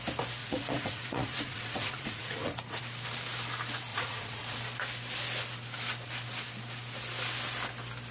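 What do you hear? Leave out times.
Thin plastic shopping bags crinkling and rustling as gloved hands crumple and press them onto paper, with scattered small clicks and taps.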